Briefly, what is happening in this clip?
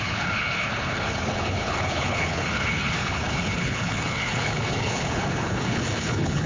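Airliner's engines running loud and close.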